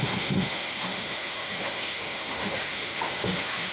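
Kitchen tap running a steady stream of water into a plastic colander of pumpkin seeds in a stainless steel sink, as hands rinse the seeds, with a few faint knocks.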